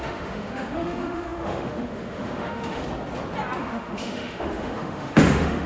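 Indistinct voices in a large hall, then, near the end, a single heavy thud of a bowling ball landing on the wooden lane as it is released, ringing briefly in the room.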